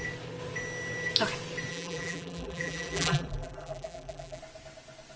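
Microwave oven finishing its heating cycle: the oven hums while it sounds four short beeps about a second apart, signalling that the time is up. About three seconds in, a loud click, the door being opened, cuts off the hum.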